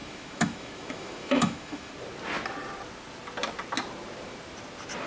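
Clicks and knocks from handling a Linn Sondek LP12 turntable: the tonearm is lifted off the record and set back on its rest, with the loudest knock about a second in. A couple of sharp clicks follow about three and a half seconds in as the power switch is pressed to stop the platter.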